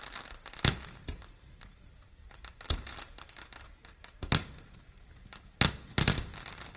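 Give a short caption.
Aerial firework shells bursting overhead: over a dozen sharp bangs at irregular intervals, some coming in quick pairs.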